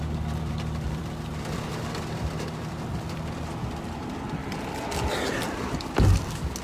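Inside a vehicle: the engine runs with a steady low hum while the windshield wipers sweep across the glass, and a single loud thump comes near the end.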